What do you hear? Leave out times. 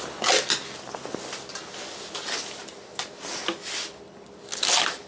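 Adhesive tape being peeled off a lithium battery pack's cell block in several short rasping rips, with the plastic case parts being handled.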